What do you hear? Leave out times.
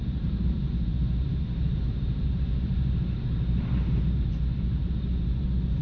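Cabin of a moving electric passenger train: a steady low rumble of the wheels on the track and the running gear, with a faint steady high whine.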